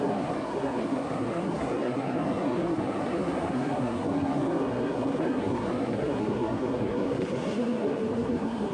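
MTR Kwun Tong line electric train running through an underground station without stopping, behind platform screen doors: a steady rumble and rush, with a motor hum that slowly falls in pitch.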